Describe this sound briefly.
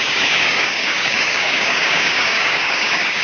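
Heavy rain mixed with hail coming down in a hailstorm: a loud, steady hiss of downpour.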